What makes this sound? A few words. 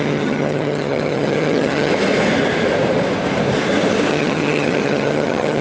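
train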